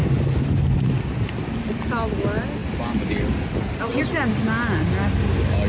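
Jet ski engines running as the personal watercraft speed off across the water, a steady low hum that is loudest at the start and swells again near the end. Wind buffets the microphone throughout.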